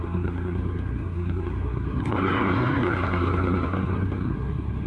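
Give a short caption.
Tractor's diesel engine pulling steadily under the weight of a trolley piled high with sugarcane, growing louder as it approaches.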